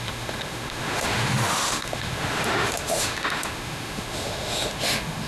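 A small child snuffling and breathing with effort close to the microphone, with scattered light plastic clicks and taps from a plastic Slinky coil she is handling and mouthing.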